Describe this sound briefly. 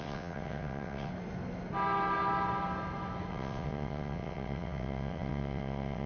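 Keikyu New 1000 series train with a Toyo IGBT-VVVF inverter, heard from inside the car as it pulls away.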